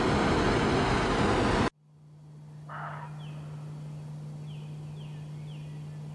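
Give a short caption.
Loud, steady rushing roar of gas flares burning at a drilling site.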